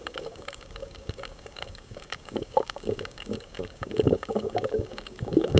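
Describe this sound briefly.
Underwater scuba breathing.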